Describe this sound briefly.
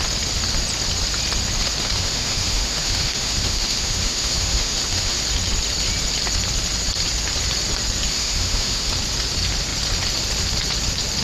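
Light rain heard through a trail camera's microphone: scattered single drop ticks over a steady high hiss.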